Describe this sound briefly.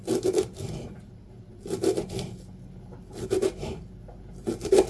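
Kitchen knife chopping on a wooden cutting board, cutting through vegetables and fresh parsley and dill.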